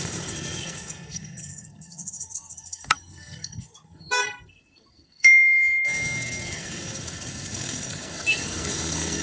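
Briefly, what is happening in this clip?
A stiff brush scrubbing a small motorcycle engine's cylinder head and fins with soapy, acid-laced water, a rough steady hiss.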